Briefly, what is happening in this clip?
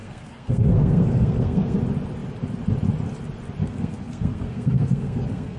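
Thunderstorm.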